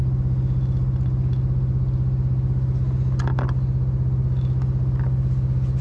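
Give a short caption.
A truck's diesel engine idling steadily with an even low hum.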